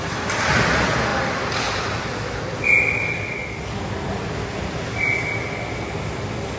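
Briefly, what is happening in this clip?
Ice hockey game in an arena: skate blades scrape the ice several times over a steady hum of rink noise and distant voices.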